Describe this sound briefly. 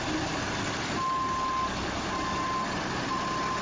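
Peterbilt 310 front-loader garbage truck's diesel engine running steadily.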